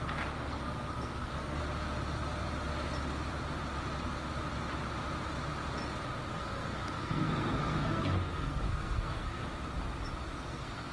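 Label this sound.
vehicle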